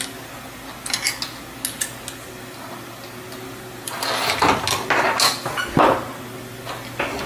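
Light clicks and knocks of acrylic robot-arm plates, small bolts and nuts being handled and pressed together by hand, with a cluster of louder clicks about two-thirds of the way through.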